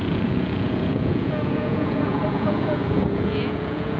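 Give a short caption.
Steady rumbling engine and road noise of a vehicle driving along a street, heard from on board.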